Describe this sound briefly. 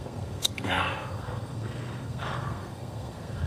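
A person drinking coffee from a stainless steel mug: several short breathy puffs of breath.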